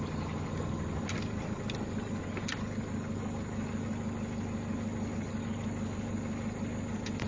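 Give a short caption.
Boat motor running steadily at low speed, with a scattered handful of short knocks.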